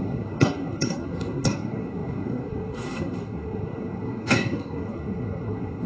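A metal fork clinking against a ceramic dinner plate a few times, with the loudest clink about four and a half seconds in.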